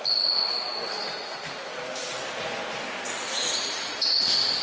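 Sneakers squeaking on a sports-hall court floor, several high squeaks over the hall's background noise.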